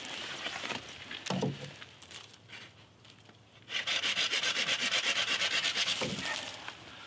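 Hand saw cutting through a freshly cut wooden stick: a quick, even run of rasping strokes that starts about halfway in and lasts about three seconds, after lighter handling sounds of the stick.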